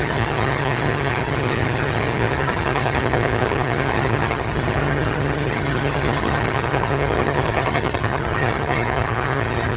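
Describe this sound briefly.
Indian Railways express train passing at speed.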